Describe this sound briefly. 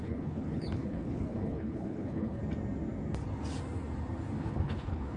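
Steady low outdoor rumble of city ambience.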